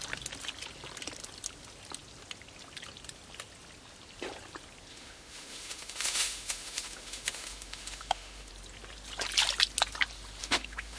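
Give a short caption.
Muddy water sloshing and splashing in irregular bursts as a man gropes with his hands through a shallow flooded ditch, feeling for fish.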